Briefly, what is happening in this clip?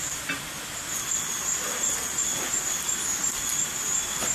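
Crickets chirring in a steady high, continuous trill.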